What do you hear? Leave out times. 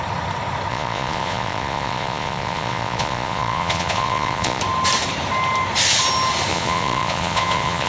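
Concrete mixer truck running steadily while it discharges concrete down its chute, with a steady whine over the engine.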